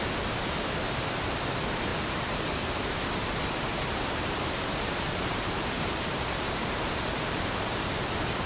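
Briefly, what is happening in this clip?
Waterfall rushing, a steady unbroken hiss of falling water with no change in level.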